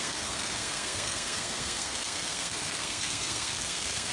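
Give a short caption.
Heavy rainy-season downpour falling steadily on garden foliage, lawn and tiled paving, making an even hiss with occasional sharper drop ticks.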